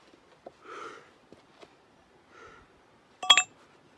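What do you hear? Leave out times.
Club hammer striking a steel point chisel set into rock.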